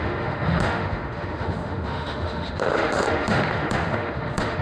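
Aerial fireworks shells bursting in a display: one sharp bang a little under a second in, then a quick run of about five bangs from about three seconds in.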